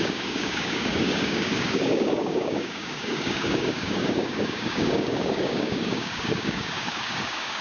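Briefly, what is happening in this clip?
Water cascading off a stone wall and down wide stone steps of an outdoor stepped fountain, a steady rushing splash.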